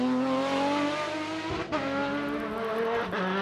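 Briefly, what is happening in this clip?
Ferrari 550 GT's V12 racing uphill at high revs. Its pitch climbs through each gear and drops sharply at the shifts, and there are falling, lower-revving stretches where it brakes and changes down for the bends.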